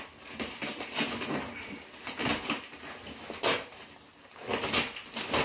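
Hands working at the packing tape and cardboard of a taped shipping box: irregular scratching, crinkling and short ripping noises, the loudest about three seconds in.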